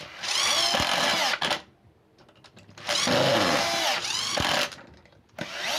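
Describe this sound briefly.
Two electric screwdrivers, a Makita TD0101F corded impact driver and a Bosch 12 V cordless driver, drive black drywall screws into soft wood one after another.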